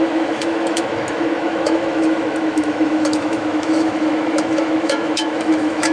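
Light metallic clicks and ticks as a clip-on handle is worked onto a camping pot, with two sharper clicks near the end, over a steady hum.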